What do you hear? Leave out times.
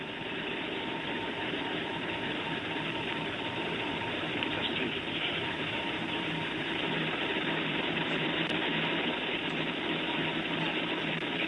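New Shepard's BE-3PM rocket engine running during powered ascent: a steady, noisy rumble.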